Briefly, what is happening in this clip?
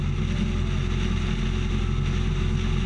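Motorcycle engine running steadily at highway cruising speed, heard from a camera mounted on the bike.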